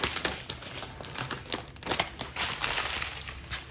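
Clear plastic wrapping crinkling as it is handled and pulled off a strip of bagged diamond painting drills, a run of crackles that thins out and grows fainter toward the end.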